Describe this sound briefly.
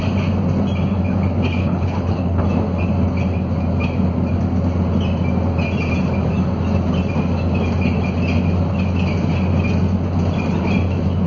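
Scania DC9 five-cylinder diesel of a Scania K230UB city bus running steadily under load on a climb, heard from inside the cabin. The hum stays even, with bursts of rattling from the bus's worn bodywork.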